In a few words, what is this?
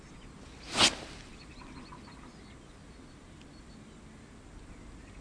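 fishing tackle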